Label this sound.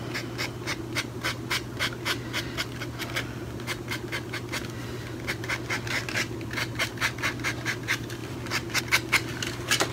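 sandpaper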